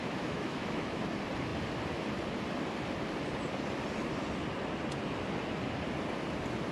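Steady rush of a mountain stream running over rocks and riffles.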